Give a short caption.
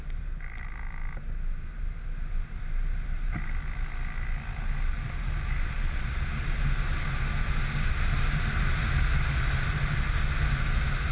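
Wind rushing over the microphone of a camera carried on a small aircraft in flight, over a steady motor-and-propeller drone.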